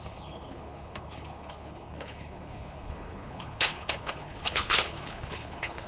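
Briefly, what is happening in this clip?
Plastic clicks and clacks of a Nerf dart blaster being loaded with foam darts and primed.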